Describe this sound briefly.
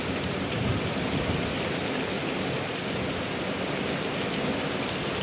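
Heavy rain pouring steadily, a dense hiss.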